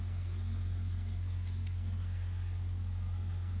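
An engine idling steadily: a low, even hum with no change in speed.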